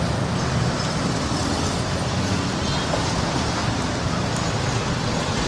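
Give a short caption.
Road traffic: motorcycles and cars passing one after another, engines running steadily.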